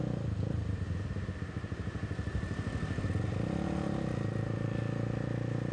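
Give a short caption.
Motorcycle engine running at low road speed in slow traffic, heard from the rider's seat.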